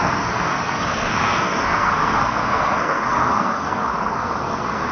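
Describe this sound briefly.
GE90 turbofan engines of a Boeing 777 freighter at taxi power: a steady loud rush of jet noise with a high hiss on top, swelling and easing a few times.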